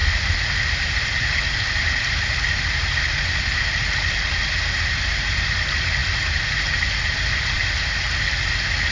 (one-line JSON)
{"title": "Kavarskas, Lithuania, underwater near dam", "date": "2017-08-22 15:50:00", "description": "hydrophones near dam", "latitude": "55.44", "longitude": "24.94", "altitude": "59", "timezone": "Europe/Vilnius"}